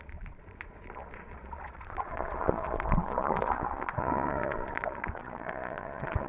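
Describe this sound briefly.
Underwater noise heard through a submerged camera.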